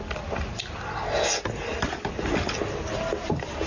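Close-miked mouth sounds of chewing soft cream-filled sponge cake: wet lip smacks and clicks throughout, with a louder breathy rush about one and a half seconds in.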